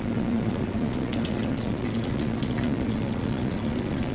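Gasoline pouring in a thin, steady stream from a disconnected fuel line into a small bucket as the snowblower's fuel tank drains.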